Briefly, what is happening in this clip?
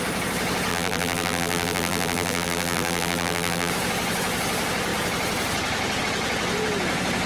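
Sawmill band saw running steadily, its drive engine giving a fine even pulse, as a dense jamblang (Java plum) hardwood cant is pushed through the blade.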